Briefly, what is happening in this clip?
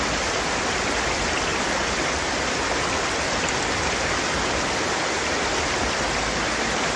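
Steady, even rush of water from a thin waterfall spilling down a rock face into a forest stream.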